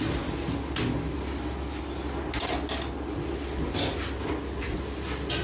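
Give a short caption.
Wire tongs clicking and knocking against a steel griddle plate as flatbread is turned and moved, about ten irregular taps, over a steady low hum.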